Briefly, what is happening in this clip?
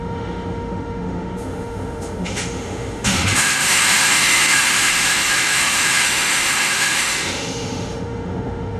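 Metro-North M7 railcar toilet flushing.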